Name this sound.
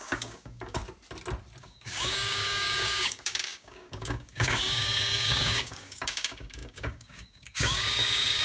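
electric screwdriver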